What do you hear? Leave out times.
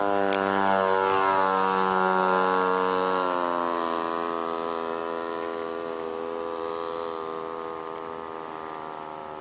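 The fuel engine of a radio-controlled Loening M-8 scale model plane drones in flight. It starts loud, its pitch drops a little, and it fades as the plane flies off into the distance, settling to a faint, steady drone.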